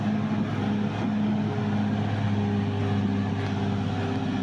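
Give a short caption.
Caterpillar D6R XL crawler bulldozer's diesel engine running steadily as the dozer works forward pushing soil.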